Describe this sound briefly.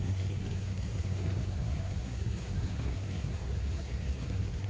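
Vintage farm tractor engines running at low speed in a slow procession, a steady low rumble.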